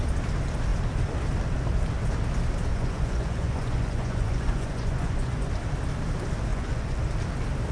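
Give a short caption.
Steady rain falling, an even dense hiss of drops hitting a surface.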